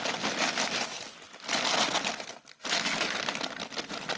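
Plastic bag of grain mushroom spawn crinkling as it is squeezed and shaken, with loose spawn grains pouring out into a plastic tub of coco peat. It comes in three bouts with brief pauses about one and two seconds in.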